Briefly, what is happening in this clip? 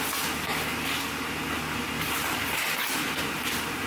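Paper sticker sheets rustling and flicking as they are thumbed through in cardboard bins and pulled out, with scattered light taps and clicks over a steady low hum.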